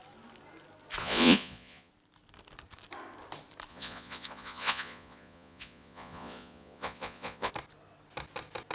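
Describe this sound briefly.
Battery spot welder firing through a handheld copper-electrode pen, a series of sharp snaps in quick clusters as nickel strip is welded onto the cells of a lithium-ion battery pack to make the series connections.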